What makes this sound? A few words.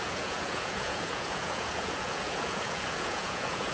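river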